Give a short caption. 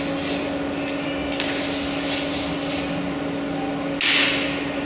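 Soft, repeated swishing strokes of a brush over wet watercolour paper, over a steady low hum. A single sharp tap.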